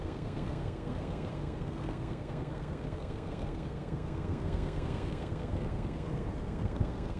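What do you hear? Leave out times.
Wind noise buffeting the camera microphone on a 2007 Suzuki SV1000S at highway speed, with the bike's V-twin engine running steadily underneath at a constant speed.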